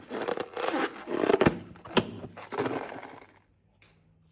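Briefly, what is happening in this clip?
Rubber balloons and slime being squeezed and worked by hand: a run of crackly, squelching clicks.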